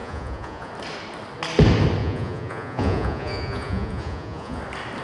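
Table tennis balls clicking off paddles and tables, scattered hits from more than one table, echoing in a large hall, with a louder thump about one and a half seconds in.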